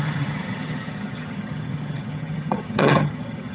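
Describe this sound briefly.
Steady low engine-like hum.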